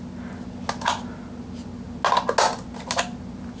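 Small plastic clicks and clacks of Sony NP-FW50 camera batteries being handled and pulled from a three-slot USB-C charger: a couple of clicks about a second in, a quick cluster of clacks midway, and one more near the end.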